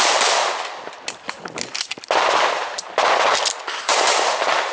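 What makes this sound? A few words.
pistol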